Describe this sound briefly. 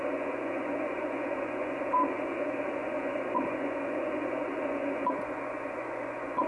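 Icom IC-756 Pro III transceiver playing a steady hiss of receiver band noise through its speaker, with short high beeps from its front-panel keys as its menus are stepped through.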